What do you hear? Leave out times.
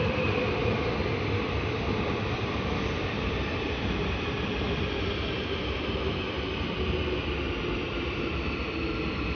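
Marmaray E32000 electric multiple unit pulling into an underground station and braking, its whine falling steadily in pitch as it slows, over a rumble of wheels on rail.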